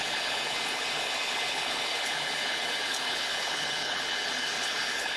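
1,500-watt, 500 °C Mastercraft heat gun running steadily, its fan blowing hot air with a constant rushing hiss and a steady high whine.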